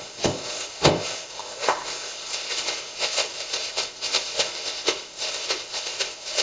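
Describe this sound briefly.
Plastic bag crinkling and rustling as a gloved hand presses and handles a lump of damp dough-like composition inside it.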